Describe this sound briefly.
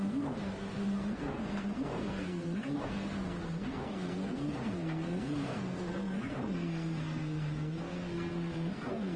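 2021 Kawasaki STX-160 jet ski's four-stroke engine running at speed.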